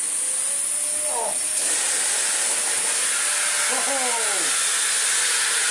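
Miele Medicair Mini 1600 canister vacuum cleaner running with an EcoTeQ Plus floor head on a rug: a steady rush of suction with a high thin motor whine. The sound changes about one and a half seconds in and changes back near the end, with a single click near the end.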